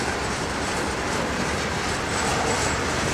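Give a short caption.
Freight cars rolling slowly past, wheels clicking over the rail joints with some wheel squeal.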